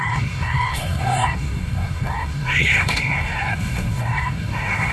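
Infant macaque giving a string of short, high calls, a dozen or so, each rising and falling, over a steady low hum.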